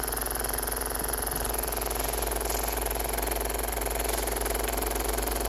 Sound effects > Objects / House appliances
A massager turning on, running at low speed and turning off. Quiet purring motor.